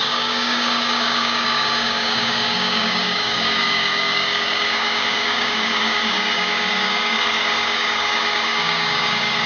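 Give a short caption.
DeWalt DW333K corded jigsaw running flat out with the pendulum action off, its blade cutting a tight curve through a thick softwood beam.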